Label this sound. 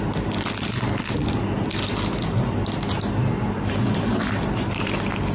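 plastic bag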